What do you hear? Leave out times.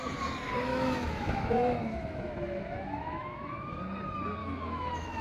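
A siren wailing.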